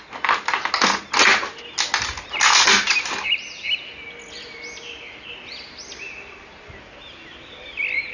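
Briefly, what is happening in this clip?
Plastic action figures being handled and lifted out of a clear plastic blister tray.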